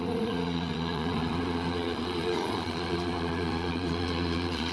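Kobelco SK200 hydraulic excavator's diesel engine running steadily under load as it digs soil and swings it over to a dump truck.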